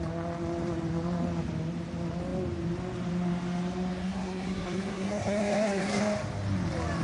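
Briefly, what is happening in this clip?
Off-road 4x4 engine running at steady revs as it drives through a shallow river.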